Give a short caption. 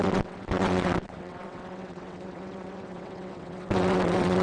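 F450 quadcopter's brushless motors and propellers humming at a steady pitch, cutting out abruptly and coming back several times.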